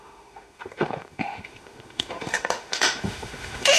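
A man drinking from a plastic bottle: soft gulping and swallowing clicks, then a loud open-mouthed gasp near the end as he reacts to the drink's harsh taste.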